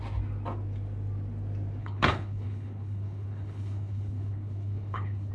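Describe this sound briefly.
Kitchen knife chopping a red pepper on a wooden cutting board.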